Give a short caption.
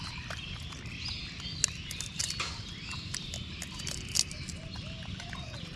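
Birds chirping and calling: many short high chirps, with recurring runs of three to five short lower call notes. Scattered light clicks and a steady low rumble sit underneath.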